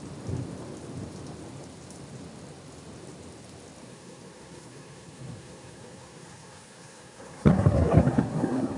Roof Top Art, Design and Media Building NTU - ADM monsoon Thunder and Rain
Monsoon thunder and rain recorded on the grass roof of the ADM building, NTU Singapore Stereo MS.